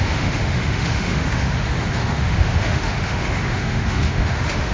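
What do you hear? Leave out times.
Wind buffeting the microphone in a low, gusting rumble, with choppy lake water lapping against the rocky shore.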